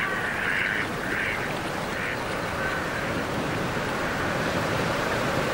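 Water birds giving a series of short nasal calls, roughly two a second, that stop about two seconds in, leaving a faint steady background.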